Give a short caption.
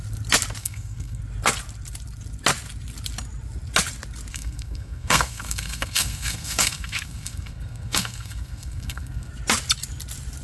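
A 10-inch KRM-P Bamboo Knife, an L6 steel chopper, chopping into a standing bamboo stem.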